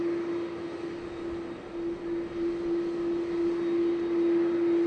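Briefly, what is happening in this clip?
Airbus A330-300's General Electric CF6 turbofan engines running at taxi idle: a steady jet hum with one strong, even tone over a broad hiss.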